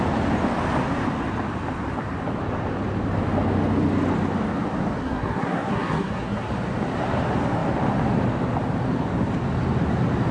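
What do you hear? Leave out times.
Steady road traffic noise from slow or stopped rush-hour cars and buses, with engine hums rising and falling as vehicles idle and move.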